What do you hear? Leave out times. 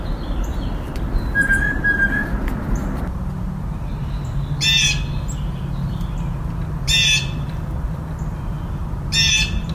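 Blue jay calls of two kinds.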